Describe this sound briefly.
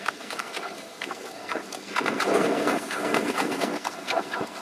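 JR West 283-series limited express train running, recorded at the front of the train and played back sped up: a dense, rapid clatter and rattle with uneven louder surges over a faint steady tone.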